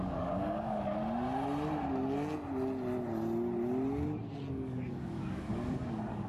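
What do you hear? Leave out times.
Cars drifting on tarmac: engines revving up and down in quick waves as the throttle is worked through the slides, with tyre squeal coming and going.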